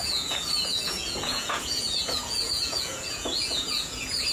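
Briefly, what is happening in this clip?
Birds chirping in short, repeated falling calls over a steady high tone, with occasional light metal clicks and knocks from hand-working a steel blade in a vise.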